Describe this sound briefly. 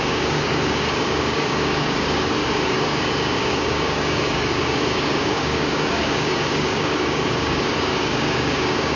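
Diesel express railcar idling at the platform, a steady low engine drone.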